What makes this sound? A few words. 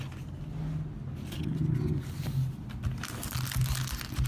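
foil wrapper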